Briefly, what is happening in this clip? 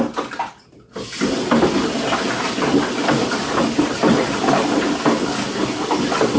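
A few scattered knocks and handling sounds.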